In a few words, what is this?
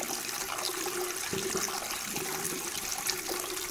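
running water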